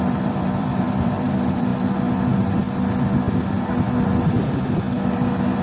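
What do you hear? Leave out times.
Hitachi crawler excavator's diesel engine running steadily at working speed while its hydraulic arm lifts steel pipes.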